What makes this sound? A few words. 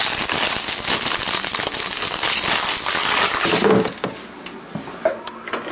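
plastic wrap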